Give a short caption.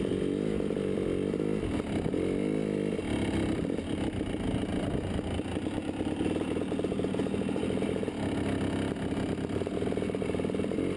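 Kawasaki KX500 dirt bike's 500 cc two-stroke single-cylinder engine running while riding.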